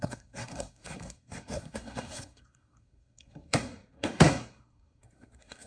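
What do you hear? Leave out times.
Handling noise from unboxing equipment: packaging and parts being scraped and rustled.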